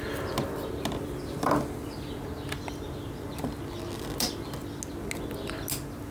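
A handful of separate sharp clicks as pliers grip and pry the stamped metal shield can off a Wi-Fi module on a circuit board; the loudest click comes near the end. A faint steady hum sits underneath.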